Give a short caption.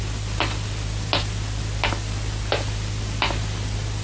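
Footsteps on stone steps.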